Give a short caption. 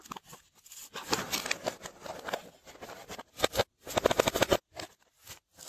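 Close-up handling of a paper-craft box and plastic slime trays.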